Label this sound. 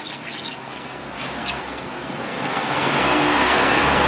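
passing car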